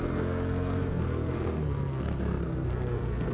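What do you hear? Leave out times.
Quarter midget's Briggs & Stratton Animal single-cylinder engine running hard, its pitch rising and falling again and again as the car goes around the turns and straights of a short dirt oval.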